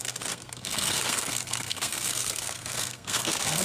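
Plastic frozen-food bag crinkling and rustling as it is pulled out of its cardboard case, over a low steady hum.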